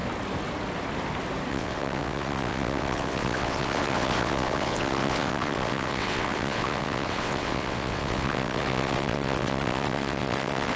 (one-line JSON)
{"title": "Jizatay, Ponso no Tao - Small pier", "date": "2014-10-30 09:47:00", "description": "Small pier, Traditional Aboriginal tribal marina, Sound of the waves\nZoom H2n MS +XY", "latitude": "22.03", "longitude": "121.54", "altitude": "6", "timezone": "Asia/Taipei"}